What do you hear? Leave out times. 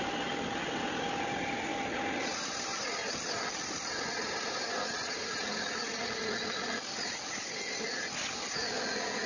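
Angle grinder grinding a raised weld bead off a steel plate.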